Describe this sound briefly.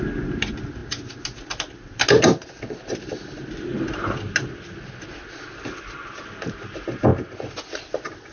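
Irregular metallic clinks and clicks of bolts, hardware and tools being handled against a steel brake backing plate on a rear axle.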